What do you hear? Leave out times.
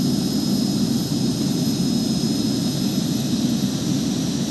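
Boeing 787 Dreamliner's jet engines at taxi power as the airliner rolls past close by: a steady high whine over a low rumble.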